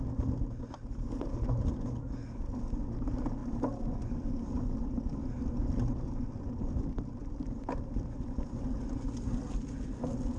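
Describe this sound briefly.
Rumble and wind rush on the microphone of an action camera riding on a cyclocross bicycle, with frequent small knocks and rattles as the bike runs over bumpy dirt and grass.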